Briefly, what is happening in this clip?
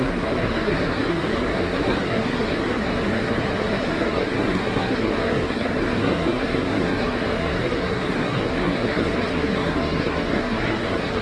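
Rubber-tyred MR-73 Montreal Metro train running at speed through a tunnel, heard from inside the car: a steady, unchanging rumble.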